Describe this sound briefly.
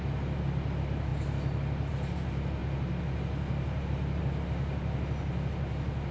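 Cummins ISL9 diesel engine of a NABI 40-SFW transit bus running with a steady low drone, heard from aboard the bus.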